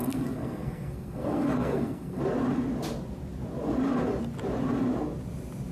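Foot-plate carriage of a WhisperSLYDE sliding exercise trainer rolling out and back along its track in a steady rhythm, a pair of strokes about every two and a half seconds: repetitions of a lying hamstring exercise.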